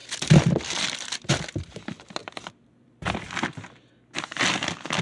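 Plastic feed bags crinkling and rustling as they are shifted and handled, in three spells with short breaks between them.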